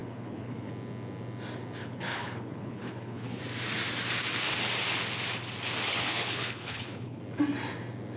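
A person's heavy breathing: two long, hissing breaths about halfway through, then a short catch of the voice near the end, over a steady low hum.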